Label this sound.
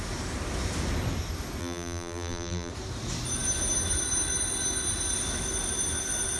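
storm surge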